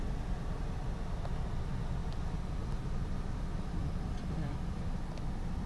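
Steady low rumble heard inside the cabin of a parked 2016 Audi Q3, with the vehicle running at a standstill.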